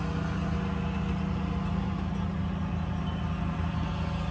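A steady, low mechanical hum, like a motor or engine running without change.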